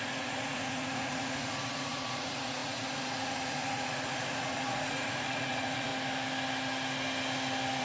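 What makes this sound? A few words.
CNC router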